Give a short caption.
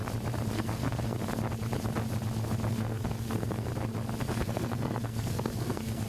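DJI F550 hexacopter's motors and propellers, heard from its onboard camera, spinning up for takeoff.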